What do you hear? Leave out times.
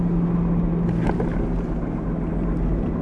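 Steady engine and road drone of a Mitsubishi Pajero, heard from inside the cabin while driving.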